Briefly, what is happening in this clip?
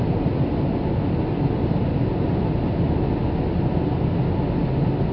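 Steady, low cabin noise of a Boeing 787 Dreamliner in cruise, engine and airflow noise heard from a window seat inside the cabin.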